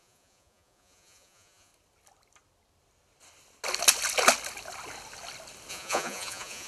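A hooked mirror carp splashing at the surface as it is drawn in to the bank. The splashing starts suddenly about four seconds in, after near quiet, with several loud splashes.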